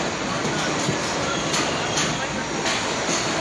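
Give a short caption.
Passenger train running along the track, heard from aboard: steady wheel and coach rumble with clacks over rail joints.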